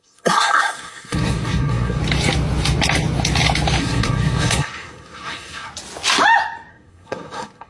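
Steady low rumble inside a car for about three and a half seconds, with a few clicks over it, cutting off abruptly. A short, high cry sounds near the end.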